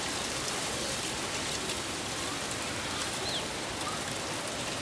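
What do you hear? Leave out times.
Steady, even outdoor noise, like wind or light rain.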